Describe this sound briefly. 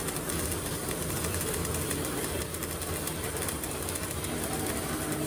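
CO2 MIG welding arc burning steadily on a vertical-up (3G) weld: a continuous crackling buzz without a break.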